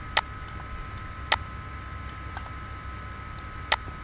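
Three sharp computer mouse clicks, spaced unevenly, the last near the end.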